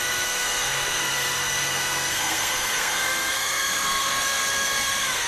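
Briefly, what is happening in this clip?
Parkside PSTK 800 C3 800 W jigsaw sawing through a 5×7 cm wooden batten with pendulum action off.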